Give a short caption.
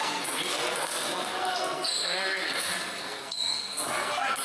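Table tennis ball clicking off bat and table during a rally.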